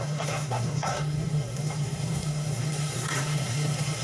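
A few faint metallic clicks from a lidded cooking pan on the stove, four in the first second and one more about three seconds in, over a steady low hum.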